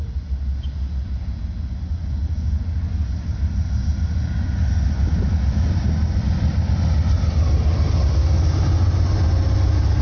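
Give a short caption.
Two Amtrak GE P42 diesel locomotives, each with a 16-cylinder engine, approaching and passing close by: a deep engine rumble with growing wheel-on-rail noise, getting steadily louder as the train arrives.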